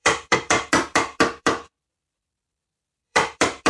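Mallet striking a wood chisel to square the corners of a recess in cherry: a quick run of seven sharp taps, about four a second, then a pause and three more taps near the end.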